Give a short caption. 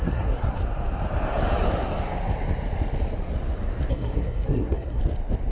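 Wind rumbling on the microphone of a car driving through city streets, with steady road noise.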